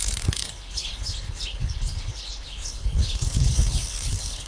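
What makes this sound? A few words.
fishing reel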